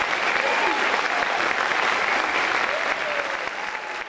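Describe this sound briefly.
Audience applauding.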